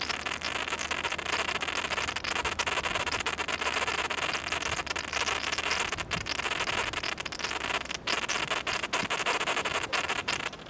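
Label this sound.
hiss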